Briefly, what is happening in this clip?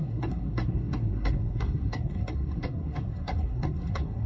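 Scania 113 truck's diesel engine and tyres rumbling steadily, heard from inside the cab as it drives and slows.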